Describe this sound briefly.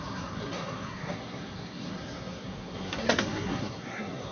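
Outdoor ambience of scattered short bird chirps and call notes over a low steady background rumble.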